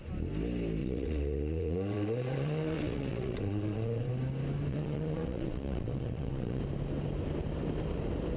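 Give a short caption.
Mazda MX-5 Cup race car's four-cylinder engine accelerating hard through the gears.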